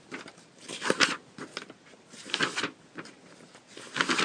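Paper rustling as sheets and small items are handled close to the microphone: four short crisp rustles about a second and a half apart.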